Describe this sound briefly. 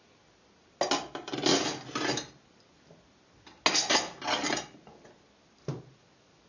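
Glass jars with metal twist-off lids being set down on the plates of a metal autoclave loading rack. They clink and knock against the metal in about five separate bursts, each a run of several quick knocks.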